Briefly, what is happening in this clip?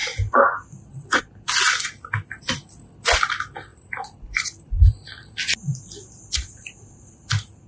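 Slime being squeezed and pulled by hand: bursts of wet crackling and popping, with scattered single clicks between them.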